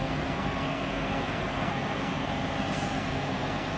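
Travel lift boat hoist driving with a yacht hanging in its slings: a steady mechanical drone from its engine and drive, with several steady humming tones.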